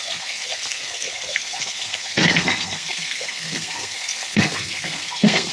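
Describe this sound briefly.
Steady rush of a flowing river.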